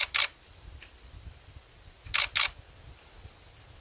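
DSLR camera shutters firing twice, each time as a quick double click, about two seconds apart. A steady high cricket trill goes on underneath.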